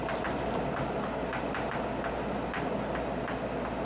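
Chalk writing on a blackboard: a run of sharp, irregular taps and clicks, about three or four a second, as the letters are formed.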